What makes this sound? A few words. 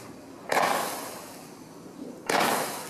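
firework cake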